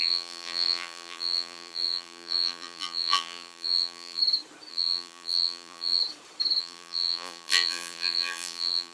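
A cricket chirping steadily, short high chirps at about two a second, with a few light clinks of a serving spatula on plates.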